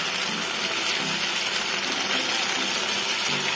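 Marinated boneless chicken pieces shallow-frying in hot oil in a nonstick pan: a steady sizzle.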